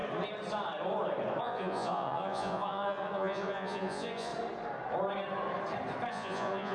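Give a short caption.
A man's voice talking continuously, calling the race.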